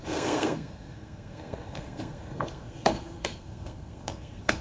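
Plastic spatula scooping whipped topping and knocking against a glass mixing bowl. A brief soft rush of noise comes about half a second in, then a few sharp light clicks over the last two seconds.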